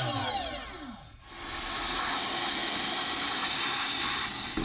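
Othermill desktop CNC spindle spinning down after finishing its cut in aluminium, its whine falling in pitch and fading over about a second. Then a vacuum hose sucks up the aluminium chips with a steady hiss, with a short thump near the end.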